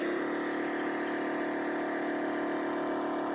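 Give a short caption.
Electric motor and gearbox of a Tamiya Toyota Tundra High Lift RC truck whining steadily as it crawls, the pitch shifting a few times with the throttle.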